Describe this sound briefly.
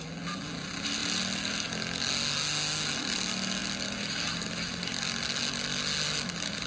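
Police car's engine droning under hard driving.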